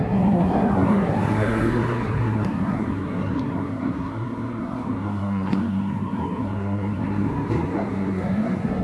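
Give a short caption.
A motor vehicle engine running with a steady low hum.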